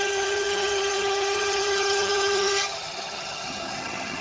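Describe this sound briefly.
CNC router's air-cooled spindle running at 24,000 rpm, with a 1/4-inch upcut spiral bit cutting a slot through plywood at 100 inches per minute: a steady high whine over the chip noise.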